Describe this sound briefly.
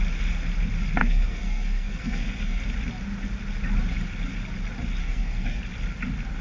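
Water rushing along the hull of a sailboat moving under sail, over a steady low rumble, with a few faint clicks scattered through it.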